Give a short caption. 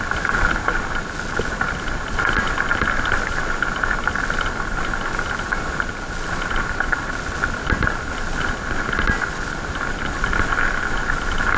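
Haibike Sduro FullSeven LT electric mountain bike rolling along a gravel track: a steady hum with tyre noise, and now and then a sharp knock or rattle as the bike jolts over stones.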